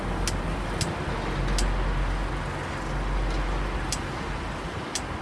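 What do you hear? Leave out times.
Steady outdoor background of wind and distant traffic.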